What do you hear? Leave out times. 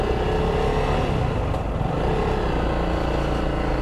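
Honda CRF300's single-cylinder engine pulling away and accelerating. Its pitch climbs and drops back with each gear change.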